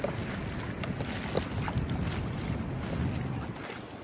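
Wind buffeting the microphone in a steady low rumble, over shallow seawater sloshing as someone wades through it.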